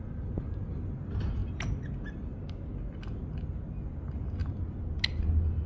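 Lovebirds in a cage making scattered sharp clicks and taps, the loudest about five seconds in.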